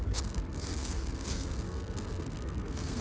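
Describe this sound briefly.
Clear plastic bread bag crinkling in the hand, in a few short rustles, over a steady low rumble of wind on the microphone.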